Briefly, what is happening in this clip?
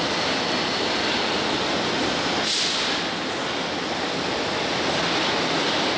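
São Paulo Metro Line 1 subway train running out of the underground station into the tunnel: a loud steady rumble of steel wheels on rail, with scattered clacks and a few brief high wheel squeals.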